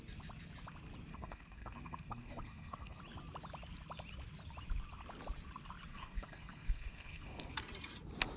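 Outdoor swamp ambience: a low rumble of wind on the microphone with a scatter of small quick clicks, and one sharp click about eight and a half seconds in.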